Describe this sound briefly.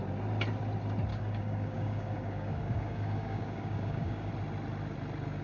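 Kubota K-045 mini excavator's diesel engine running steadily as the machine slews and travels on its crawler tracks, with a few short sharp clicks.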